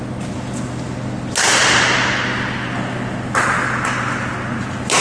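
Badminton racket striking a shuttlecock three times, about two seconds apart, the first and last hits the loudest, each sharp crack echoing through the large sports hall.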